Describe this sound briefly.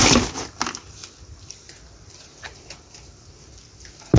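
A husky tearing at and crumpling the paper wrapping of a pig-ear chew, in scattered rustles and clicks.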